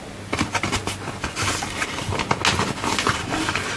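Metal spoon scooping rice flour into a stainless steel mixing bowl: faint scraping and light taps, with one sharper tap about two and a half seconds in.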